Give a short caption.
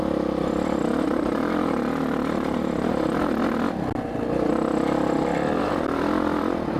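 Honda CRF450X single-cylinder four-stroke dirt bike engine running on the move, its pitch rising and falling with the throttle, with clatter from riding over rough ground.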